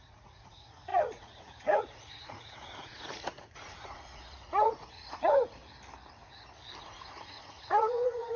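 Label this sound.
dog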